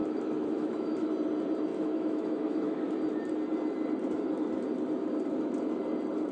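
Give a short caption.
O gauge three-rail model coal train of many hopper cars running on its track: a steady rumble of metal wheels on the rails, with many small clicks.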